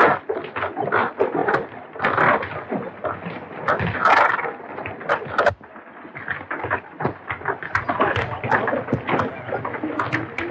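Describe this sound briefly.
Wagon train on the move.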